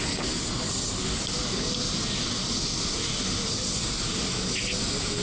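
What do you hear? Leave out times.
Steady hiss of air from hospital neonatal-unit equipment.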